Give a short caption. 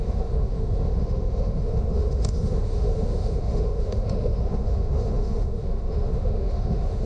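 Steady, loud wind rush and rumble on an action camera's microphone while riding a racing bicycle at speed, with a few faint clicks.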